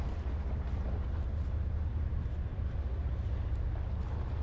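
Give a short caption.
Wind buffeting the microphone in a steady low rumble, over water washing along the side of a boat at sea.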